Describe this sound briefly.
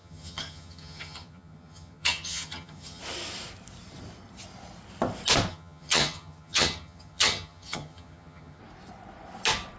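A hammer striking a wrench handle to break loose a stubborn front brake caliper bracket bolt.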